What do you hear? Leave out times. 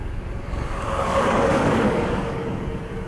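Riding sound of a Honda Pop 110 motorcycle: wind and road rush with the small single-cylinder four-stroke engine running underneath.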